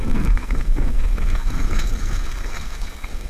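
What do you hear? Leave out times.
Wind buffeting the camera microphone in a steady low rumble, with irregular splashes and knocks as a hooked fish thrashes at the surface and is scooped into a landing net beside a kayak.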